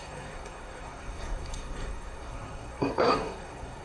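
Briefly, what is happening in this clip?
Metal jeweler's hand tools being set down and picked up on a wooden workbench: a string of separate clinks and knocks, a couple of them ringing briefly.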